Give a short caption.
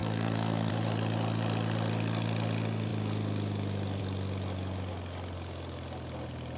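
1950 Farmall Cub's four-cylinder flathead engine running steadily as the tractor drives along, heard from the seat.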